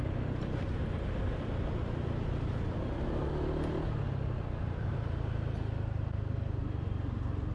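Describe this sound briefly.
A Honda PCX 125 scooter's single-cylinder engine running under way, with wind rushing past.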